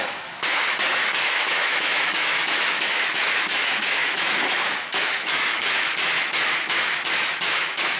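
A brass hammer taps steadily on a long steel punch, about three blows a second, driving the spider gear cross shaft (pinion shaft) out of a Jeep JK Dana 30 differential carrier. The metal rings between the blows, and the tapping starts just under half a second in and stops near the end.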